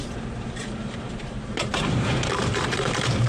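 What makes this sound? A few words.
ice dispenser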